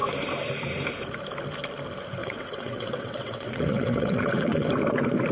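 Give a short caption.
Scuba diver breathing through a regulator underwater.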